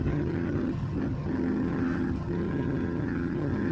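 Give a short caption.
Dirt bike engine running hard on a trail, its pitch rising and falling as the throttle opens and closes, with scattered knocks and clatter from the bike over rough ground.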